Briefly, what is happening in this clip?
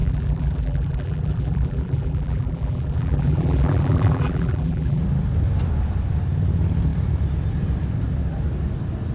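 Motorcycle engines rumbling in slow street traffic.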